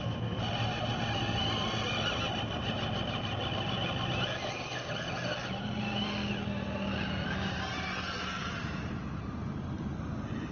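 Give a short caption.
Scale RC crawler trucks working over rocky dirt, their electric motors and gearboxes giving a steady high whine.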